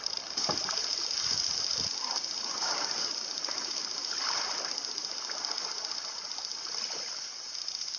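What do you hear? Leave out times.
Fibreglass mokoro being poled through a reed channel: reeds brushing and scraping along the canoe.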